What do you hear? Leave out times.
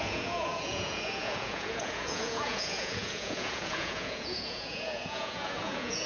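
A basketball bouncing on a hardwood gym floor, with repeated impacts, amid players' and spectators' voices in a large gymnasium.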